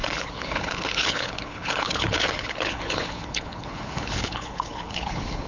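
Close-up chewing and crunching of Popeyes Cajun fries, a run of irregular crisp crunches and clicks, over a steady low rumble.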